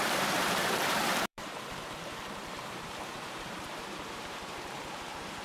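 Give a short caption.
Fell stream rushing over rocks in rapids, a loud steady rush of white water.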